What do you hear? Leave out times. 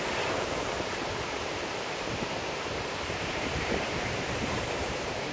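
Ocean surf breaking and washing onto a sandy beach, a steady wash of noise, with wind buffeting the microphone.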